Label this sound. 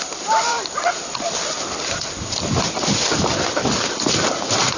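dog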